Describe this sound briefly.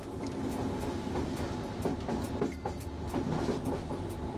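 Electric passenger train running at speed, heard from the driver's cab: a steady rumble with rail clatter.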